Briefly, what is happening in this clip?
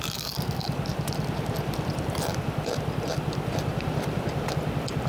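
Grilled crab shell being bitten and chewed: small sharp cracks and clicks of the shell.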